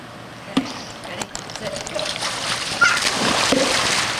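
Swimming pool water splashing, with a sudden big splash about three seconds in and about a second of spray after it.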